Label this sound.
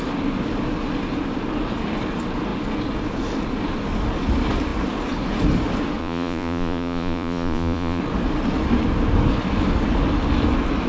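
wind noise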